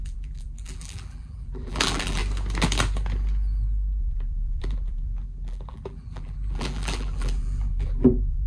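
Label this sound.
plastic packaging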